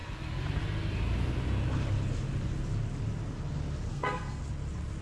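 A motor vehicle passing with a low engine rumble, and a single short car-horn toot about four seconds in.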